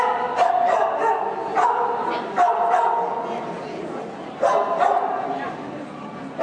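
A dog barking in loud, high yelping barks, about six of them spread a second or two apart.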